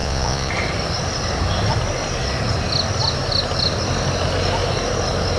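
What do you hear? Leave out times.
Steady chorus of forest insects with a continuous high-pitched buzz.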